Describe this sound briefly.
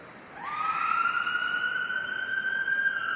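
Ambulance rapid response car's siren starting up over traffic noise in a slow wail: its pitch rises quickly, holds, falls slowly and begins to rise again.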